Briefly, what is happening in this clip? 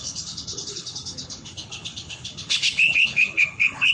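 Green leafbird (cucak ijo) singing.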